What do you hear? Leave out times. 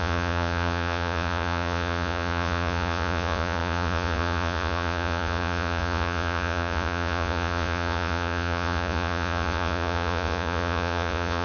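Tow truck engine idling steadily.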